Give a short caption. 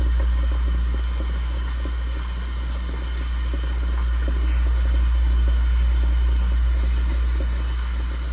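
Saachi espresso machine's steam wand hissing steadily with its tip in a stainless steel pitcher of cold full-fat milk, swirling and heating it, over a low hum.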